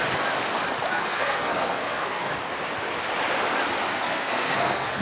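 Small Lake Michigan waves washing onto a sandy beach, with wind rushing over the microphone. A couple of short thumps come near the end.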